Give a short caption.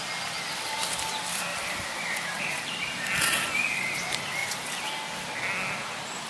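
Red fox cubs giving short, high, wavering whining calls at irregular intervals, with scattered sharp clicks and crackles.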